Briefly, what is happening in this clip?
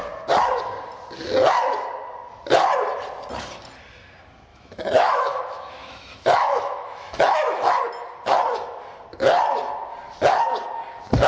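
A small dog barking angrily, the barks slowed down and deepened.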